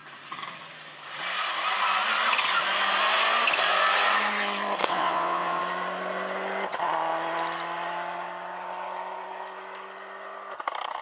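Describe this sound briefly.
Subaru Impreza WRC rally car at full throttle on a gravel stage, its turbocharged flat-four engine climbing in pitch and clicking through two upshifts.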